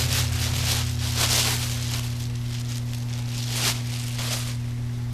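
Soft rustling and handling noises over a steady low hum.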